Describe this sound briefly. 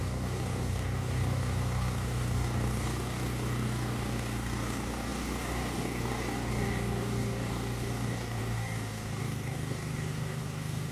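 Swaraj 834 XM tractor's three-cylinder diesel engine running steadily under load as the tractor hauls a wooden leveller through a flooded, muddy paddy field on iron cage wheels. Its note shifts a little now and then.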